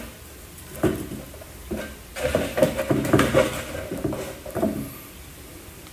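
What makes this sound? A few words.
liquid pouring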